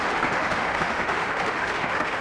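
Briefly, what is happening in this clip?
Audience applauding.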